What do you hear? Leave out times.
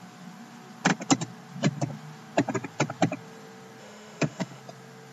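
Computer keyboard keystrokes typing a search term.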